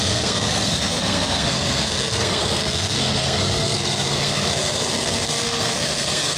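Engines of several demolition derby cars running as the cars manoeuvre on dirt, over a steady wash of crowd noise.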